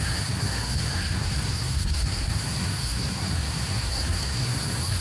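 Steady high-pitched drone of insects, with a low rumbling noise underneath. Four short rising chirps come between about half a second and a second in.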